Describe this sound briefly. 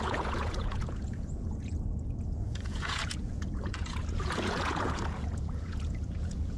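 Kayak paddle strokes in shallow creek water.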